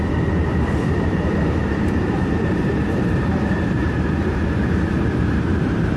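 Yongin EverLine light-rail train running, heard inside the car: a steady rumble with a thin high whine that sinks slightly in pitch and fades about halfway through as the train slows into a station.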